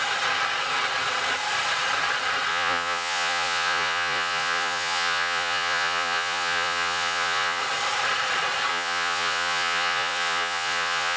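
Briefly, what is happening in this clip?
Homemade jet engine built from a car turbocharger, with a cocktail-shaker combustion chamber, running steadily at part power: a loud, even rushing hiss with faint steady tones beneath it.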